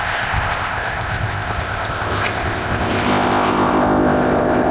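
Small waves washing onto a pebble beach, one wave swelling louder about three seconds in and easing off near the end.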